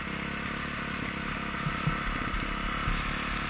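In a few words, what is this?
dirt bike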